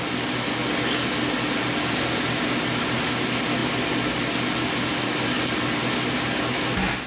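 Steady mechanical room hum, with a single sharp knock about seven seconds in.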